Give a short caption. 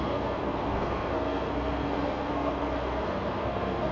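Car's engine and tyres running steadily at cruising speed, heard inside the cabin: a constant low hum under a spread of road noise.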